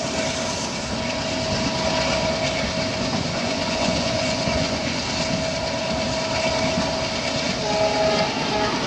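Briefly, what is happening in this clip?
Diesel-hauled passenger train running at speed, heard at an open coach door: steady rush of wheels on rail and wind.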